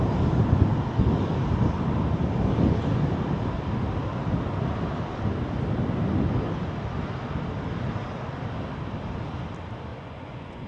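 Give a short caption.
A Eurofighter Typhoon's twin EJ200 jet engines running at taxi power as the jet rolls past.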